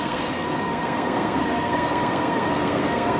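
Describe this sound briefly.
Industrial wide-format inkjet printer running: a steady whir of fans and drives with a constant high tone.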